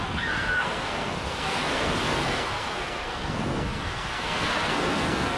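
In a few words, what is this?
ocean waves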